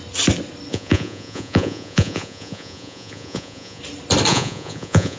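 A basketball being dribbled, single sharp bounces about every half second, then a pause with a brief rushing noise, then two more bounces near the end.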